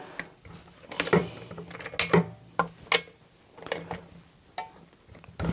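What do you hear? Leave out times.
Irregular metallic clicks and taps of a chainsaw combination spanner on the two bar nuts of a Hyundai 62cc chainsaw's side plate as the nuts are slackened off.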